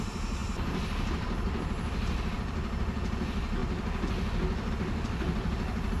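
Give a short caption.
Heavy lorry's diesel engine running steadily at low speed, a continuous rumble with fast low firing pulses, as the truck crawls round a hairpin bend.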